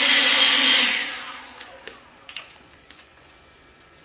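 EGO 56-volt, 530 CFM cordless leaf blower running with a steady rush of air and a fan hum, switched off about a second in and winding down over the next second. A few light clicks follow.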